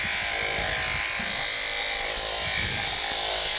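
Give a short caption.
Handheld electric sheep-shearing clipper running steadily, buzzing as it cuts through a sheep's fleece.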